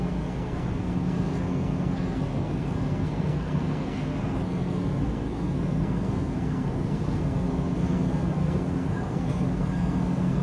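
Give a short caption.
Steady low drone of a large container ship's engine-room machinery, with a constant hum through it, growing gradually louder.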